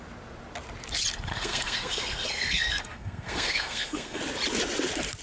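A hooked goldline bullseye snakehead splashing and thrashing at the water's surface as it is reeled in to the bank, in two bouts with a short pause between. The sound stops abruptly near the end as the fish is lifted out of the water.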